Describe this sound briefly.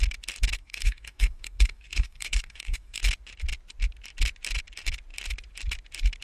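Running stride jolting a body-worn camera.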